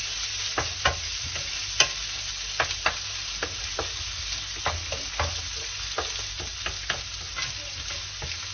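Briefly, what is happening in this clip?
A tomato and coriander masala sizzling in a non-stick pan while a wooden spatula stirs and scrapes it: a steady frying hiss with irregular sharp clicks of the spatula against the pan.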